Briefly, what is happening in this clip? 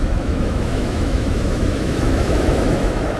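Sea waves breaking and washing up a pebble shore in a continuous surf, with wind rumbling on the microphone.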